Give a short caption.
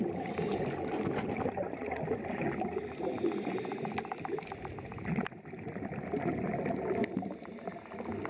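Rough, choppy water sloshing and rumbling, with wind buffeting the microphone.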